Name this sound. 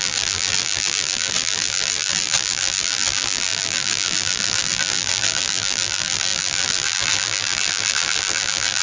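sandpaper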